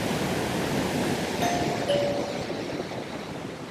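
Steady hiss of rain that grows quieter, with a two-note doorbell chime about one and a half seconds in: a higher ding, then a lower dong.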